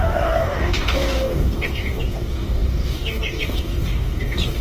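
Young chickens calling faintly: a few short, high peeps in small clusters.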